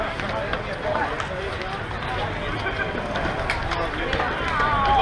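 Distant, indistinct voices of softball players calling to each other across an open field, over a steady low rumble of wind on the microphone. Near the end one voice calls out more clearly, its pitch rising and falling.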